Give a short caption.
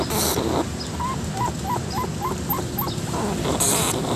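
Large rat trapped in a rusty wire-mesh cage trap, biting and rattling the metal mesh in a run of sharp clicks.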